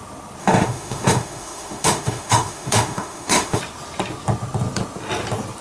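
Plastic K'nex rods and connectors clicking as they are handled and snapped together: a run of sharp, separate clicks, about seven in the first three and a half seconds with the loudest a little past the middle, then fainter ticks.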